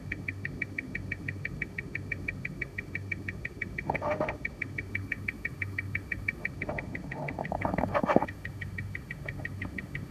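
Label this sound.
watch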